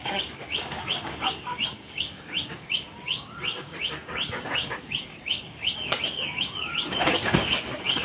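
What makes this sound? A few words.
bird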